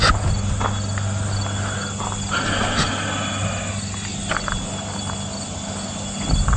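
Field insects chirring steadily over a low, even hum, with a few sharp clicks about three seconds in. Near the end comes a low rumble of movement and handling.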